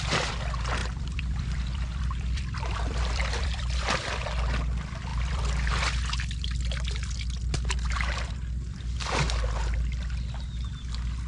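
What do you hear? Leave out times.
Water trickling and splashing, with many short, sharp splashes or drips scattered through it, over a steady low rumble.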